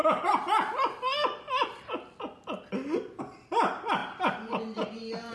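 Laughter: a run of quick, pitched laughing bursts, ending about four and a half seconds in with a held, steady hum.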